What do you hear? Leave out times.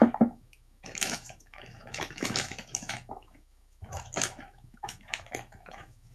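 Protective plastic wrapping around a drone being crinkled and rustled by hands, in irregular bursts.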